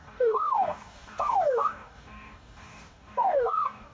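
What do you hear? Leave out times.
Car alarm sounding.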